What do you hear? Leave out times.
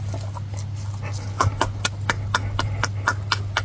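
Footsteps on dry desert gravel.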